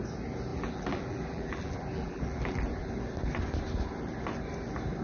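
A banana sliced in hand with a small knife, with a handful of faint, irregular soft taps as the rounds drop onto a tray.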